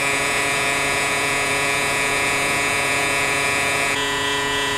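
Hot air rework station blowing on an LCD's flat-flex ribbon cable, with a computer cooling fan running alongside: a steady motor whine made of many fine tones. The sound changes slightly about four seconds in, and a short high beep comes right at the end.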